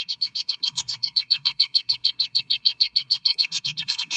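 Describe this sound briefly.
Kingfisher nestlings giving a continuous, rapid, high-pitched ticking begging call.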